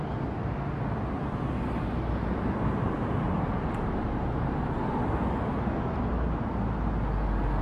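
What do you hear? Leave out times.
Randen streetcar-type tram standing at a platform, its running gear humming under steady road traffic noise.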